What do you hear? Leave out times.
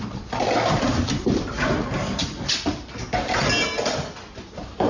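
Pit bull dogs vocalising excitedly in irregular short bursts.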